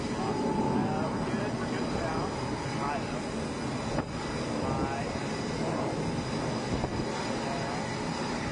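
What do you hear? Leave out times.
Jet aircraft landing on a carrier deck.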